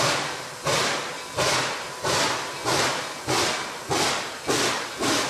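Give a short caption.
Nickel Plate Road 765, a 2-8-4 Berkshire steam locomotive, working hard up a grade from a standing start.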